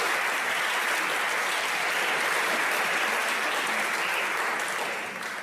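Audience applauding, steady clapping that tails off slightly near the end.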